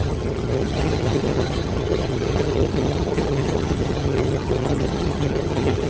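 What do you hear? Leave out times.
Steam locomotive heard from inside its cab while under way.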